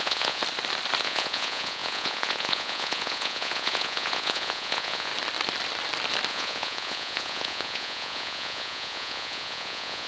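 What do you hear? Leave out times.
Heavy rain hammering down on a camp tarp.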